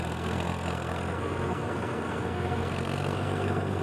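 Farmtrac 45 tractor's diesel engine running steadily under load as it pulls a trolley heaped with soil through soft, loose earth.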